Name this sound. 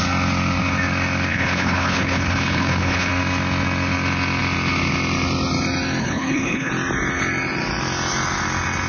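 rooster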